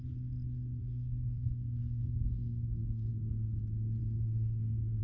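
An engine idling steadily, a low, even hum, with wind rumbling on the microphone.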